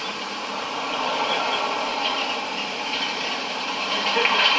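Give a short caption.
Pickup trucks driving off and passing close on a road, engine and tyre noise, heard from a film soundtrack through a television's speaker.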